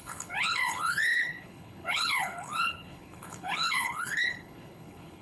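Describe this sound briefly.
Parakeet calling.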